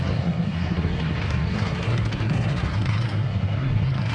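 Old pickup truck's engine running while driving, heard from inside the cab, with road and wind noise through the open window; the engine note drops a little about three seconds in.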